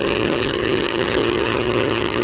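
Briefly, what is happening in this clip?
Electric vibrating table for casting precast concrete, running with a loud steady mechanical hum that compacts the concrete in the mould.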